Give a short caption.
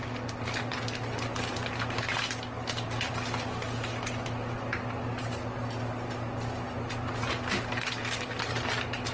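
Steady electrical hum from an electric cooktop heating a pan of water, with scattered crackling and clicking from the pan as dry spaghetti settles into it.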